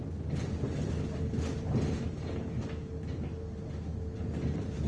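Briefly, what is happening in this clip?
Inside a MAZ-105 articulated city bus under way.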